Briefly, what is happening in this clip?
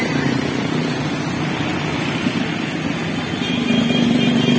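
A convoy of motorcycles and other road traffic passing close by, engines running steadily.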